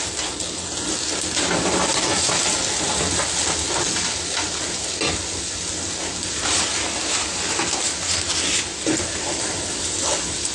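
Eggs and sardines sizzling in a frying pan while a metal fork stirs and breaks them up, with scattered light clicks of the fork against the pan and one sharper tap about four and a half seconds in.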